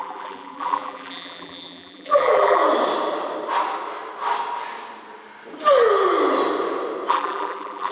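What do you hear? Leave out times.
A man breathing hard between reps of a heavy barbell back squat set: quick sharp breaths.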